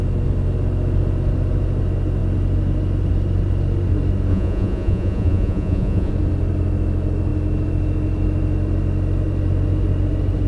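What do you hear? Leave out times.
BMW R 1250 RT boxer-twin engine running at a steady cruise under wind and road noise, its pitch drifting gently up and down with speed.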